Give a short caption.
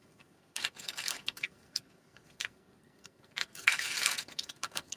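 Cardboard box and moulded pulp packaging rustling and scraping in irregular bursts, with small knocks, as a router and its cable are lifted out of the box.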